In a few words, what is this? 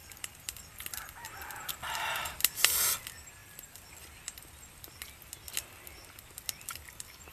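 rooster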